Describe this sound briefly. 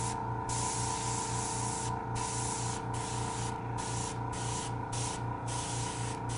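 Airbrush spraying paint in short strokes: its air hiss starts and stops again and again as the trigger is pressed and released, over the steady hum of a small airbrush compressor running.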